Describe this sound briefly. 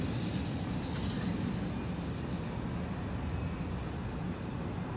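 Freight train cars rolling over the crossing and moving away, a steady rumble that slowly fades.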